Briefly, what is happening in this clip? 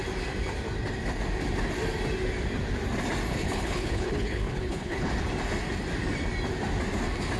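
Freight train of empty municipal-waste container cars rolling past at speed: a loud, steady rumble with the wheels clattering over the rail joints.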